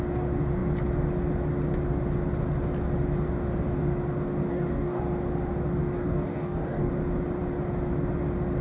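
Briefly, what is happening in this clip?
Steady hum of a stationary 413/455-series electric train's onboard equipment running, one constant tone over an even drone.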